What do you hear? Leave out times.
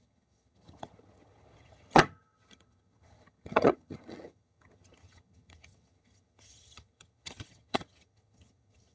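Hands unpacking an iPhone 7 Plus retail box: cardboard, paper inserts and accessories rustling and sliding, with many sharp clicks and knocks scattered through.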